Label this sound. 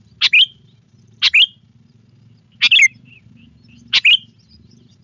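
bulbul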